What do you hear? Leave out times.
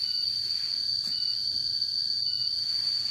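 Insect trilling continuously on one steady high note.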